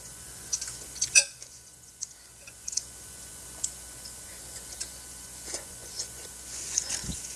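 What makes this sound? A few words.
spoon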